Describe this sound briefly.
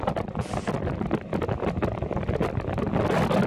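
Waterfall pouring down right over the camera: a loud, steady rush of falling water, with many drops striking the microphone.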